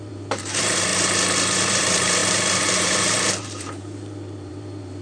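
Industrial sewing machine stitching a straight seam in a burst of about three seconds that stops abruptly, over a steady motor hum that continues after the stitching stops.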